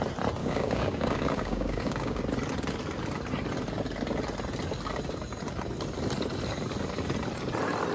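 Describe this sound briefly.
Hard-shell rolling suitcase wheels rattling over gravel and paving stones, with footsteps.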